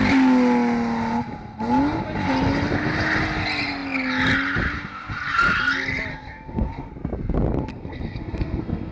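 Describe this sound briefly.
BMW E36 320i's inline-six engine revving hard while its rear tyres squeal in a drift.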